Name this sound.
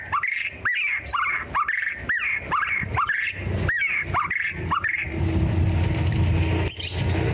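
songbird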